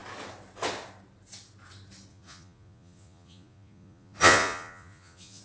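Grocery packages being handled and set down on a wooden counter: a few knocks with short rustles, the loudest about four and a half seconds in, and a few light ticks between.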